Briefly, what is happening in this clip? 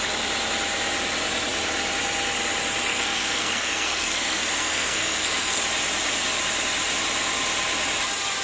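Band sawmill machinery running steadily, a continuous engine-like drone with no sawing strokes or breaks in it.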